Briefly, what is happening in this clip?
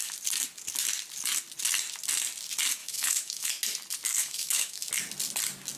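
Himalayan pink rock salt being ground from a bottle grinder.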